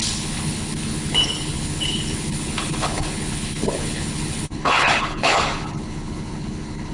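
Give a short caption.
Electric arc welding.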